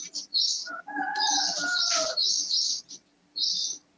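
Birds chirping: a string of short high chirps, with a longer wavering call falling slightly in pitch between about one and two seconds in.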